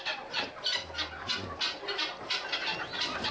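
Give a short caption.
Mixed flock of chickens and guinea fowl clucking and calling over one another.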